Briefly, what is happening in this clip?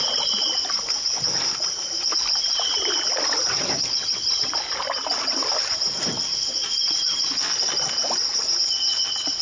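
Library swamp ambience: a steady, high, pulsing insect trill.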